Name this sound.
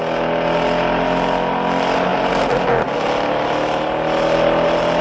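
car engine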